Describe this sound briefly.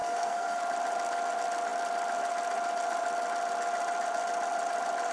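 1936 Atlas 12-inch metal lathe running in back gear at its slowest speed while a parting tool is fed into the spinning stock: a steady mechanical whine holding one constant tone.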